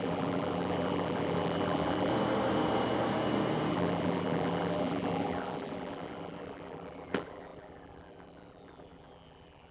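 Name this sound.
vacuum cleaner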